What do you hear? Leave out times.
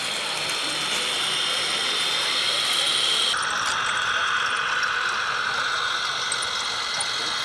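Radio-controlled model truck running: a steady whine from its drive motor and gears over outdoor background noise.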